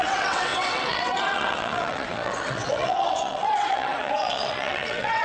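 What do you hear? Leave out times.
Basketball game in a gymnasium: a ball dribbling on the hardwood court, with short sneaker squeaks and the voices of players and crowd echoing through the hall.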